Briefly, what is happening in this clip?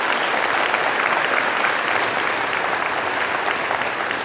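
Audience applauding.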